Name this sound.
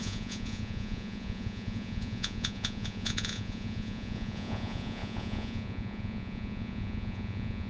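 glass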